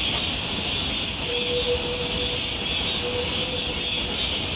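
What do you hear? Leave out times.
Steady chorus of summer insects, a high-pitched pulsing drone that never lets up, over a low background rumble.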